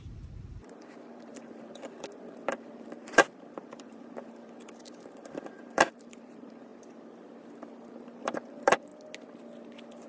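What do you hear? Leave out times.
Small spring-loaded craft snips trimming excess sewing threads and paper edges.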